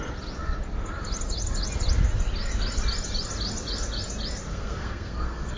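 Small birds chirping, a quick run of short high descending calls repeated several times a second, over a low rumble of wind on the microphone.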